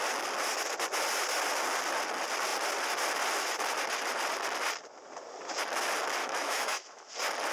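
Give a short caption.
Wind buffeting a helmet-mounted camera's microphone on a motorcycle at road speed: a loud, crackling rush that drops out briefly several times.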